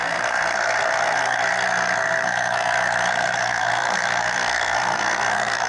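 Electric citrus juicer's motor running steadily, spinning the reamer as an orange half is pressed down onto it.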